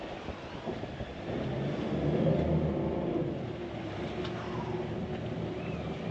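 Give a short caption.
Boat's outboard engines running under throttle while the boat is manoeuvred to follow a hooked fish.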